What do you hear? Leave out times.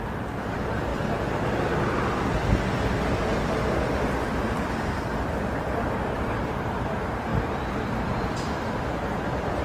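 Steady low rumble of vehicle engines and traffic, with faint low voices underneath.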